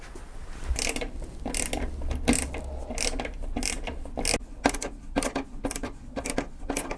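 Hand ratcheting screwdriver clicking as it tightens the screws of a plastic ceiling vent diffuser, drawing its clamping flaps up against the plasterboard. Short rattles of ratchet clicks start about half a second in and repeat about two to three times a second, a little faster near the end.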